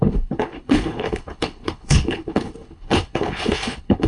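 Perforated cardboard door of a box advent calendar being pushed and torn open by hand: three sharp cracks of card about a second apart, then a short papery rustle.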